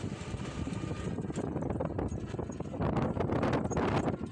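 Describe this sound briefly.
Wind buffeting and crackling on the microphone over the steady noise of a vehicle in motion, heard from the seat of an open-sided canopied tricycle.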